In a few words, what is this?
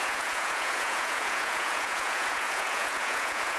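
applause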